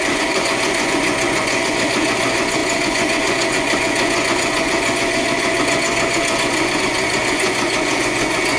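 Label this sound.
sewing machine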